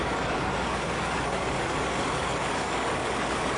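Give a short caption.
Idling diesel semi trucks: a loud, steady engine drone that stays even throughout.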